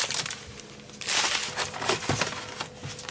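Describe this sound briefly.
Plastic food packaging crinkled and torn open by hand, in a dense run of rustles with a few small knocks.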